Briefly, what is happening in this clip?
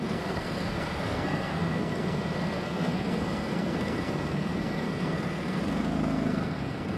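Rotax Max Evo 125cc single-cylinder two-stroke kart engine running steadily at low revs, heard onboard the kart.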